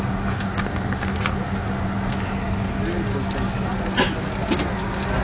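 Steady airliner cabin noise: ventilation hum with one steady low tone, under a faint murmur of passengers' voices. A couple of sharp clicks late on.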